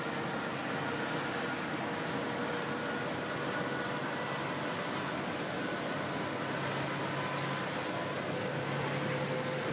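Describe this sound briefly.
Cab interior of a Renault Magnum 500 truck at high highway speed: the Mack diesel engine drones under heavy wind and road noise.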